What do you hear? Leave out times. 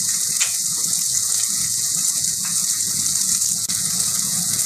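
Onions, garlic and tomato frying in mustard oil in a non-stick kadai: a steady sizzle, with a few light clicks as spices go in.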